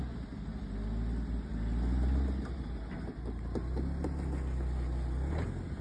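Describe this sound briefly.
Rock crawler's engine idling low.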